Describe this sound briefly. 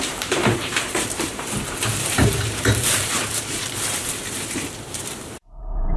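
Clear plastic dry-cleaning garment bag crinkling and rustling as a dress on a wire hanger is handled and hung on a closet rail, with a few light clicks of the hanger.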